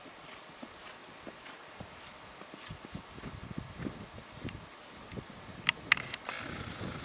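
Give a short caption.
Hoofbeats of a barefoot half-Appaloosa, half-Thoroughbred mare cantering on a dirt arena.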